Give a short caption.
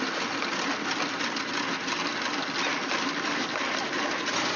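Small electric toy motors and their gears running steadily, with fine rapid ticking, as they drive the moving fake carnivorous-plant creatures of a mechanical sculpture.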